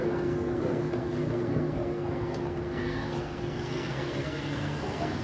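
A steady low engine hum, holding one pitch and fading out about four and a half seconds in, over faint background chatter.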